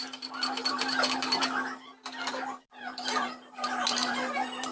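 Metal spoon stirring boiled corn salad in a stainless-steel bowl: quick faint clicks and scrapes of the spoon against the steel, pausing briefly near the middle. A steady low hum runs underneath.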